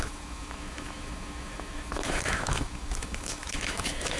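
Pokémon trading cards and their packaging being handled on a table: a quick flurry of light clicks at the very start, then after a short lull a longer run of clicks and rustling.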